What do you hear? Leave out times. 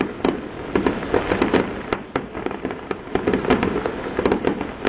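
Fireworks display.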